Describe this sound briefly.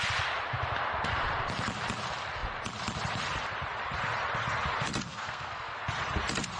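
Heavy, continuous small-arms gunfire in a firefight: rapid rifle and machine-gun shots overlapping into a steady crackle, with several sharper, louder single shots standing out at irregular intervals.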